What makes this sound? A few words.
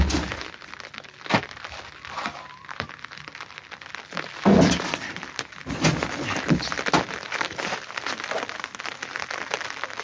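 impacts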